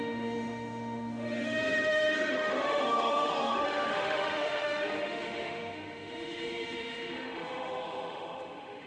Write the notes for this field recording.
Concerto sacro: Totus Tuus Schola Cantorum Sedico